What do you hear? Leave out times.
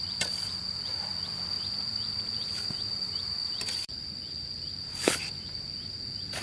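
A steady high-pitched insect buzz, like a cicada or cricket chorus, runs throughout. Over it come scattered knocks and scrapes of a steel shovel working wet mortar in a wheelbarrow and trench.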